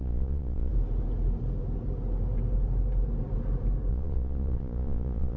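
Steady low rumble of road and engine noise heard from inside the cabin of a moving car.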